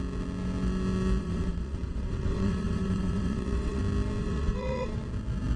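Volkswagen Scirocco Cup race car at speed, heard from inside the cabin: the engine runs steadily under load over heavy, rough road and wind roar. A brief rising tone comes about four and a half seconds in.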